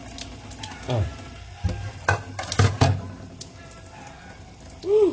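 Thin stream of tap water running into a stainless steel sink, with a few sharp knocks and clatters between about two and three seconds in as a plastic bowl and raw chicken egg bag are handled in the sink. A short hum-like voice sound comes near the end.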